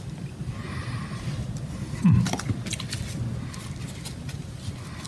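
Baseball trading cards being handled and flipped through: light clicks and rustles of card stock, with one brief, louder low sound that falls in pitch about two seconds in.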